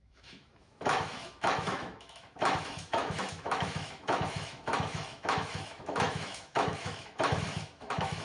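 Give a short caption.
1964 Honda 50 Super Cub's small single-cylinder four-stroke engine being turned over on starting fluid sprayed straight into the intake.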